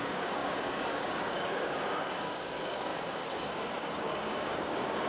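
Steady whirring and grinding of radio-controlled scale model construction machines: small electric motors and gearboxes running as the models drive over sand.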